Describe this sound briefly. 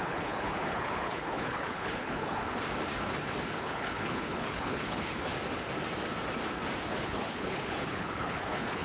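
New York City Subway train rolling across a steel bridge: a heavy, steady rumble with wheels clattering over the rail joints, and a faint thin wheel squeal now and then.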